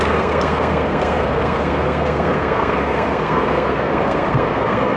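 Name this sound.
ambient noise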